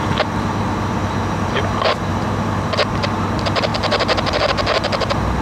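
Low, steady drone of diesel engines, with a few separate sharp clicks and, about two-thirds of the way in, a quick run of rattling clicks lasting under two seconds.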